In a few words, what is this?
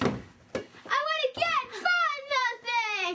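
ball bouncing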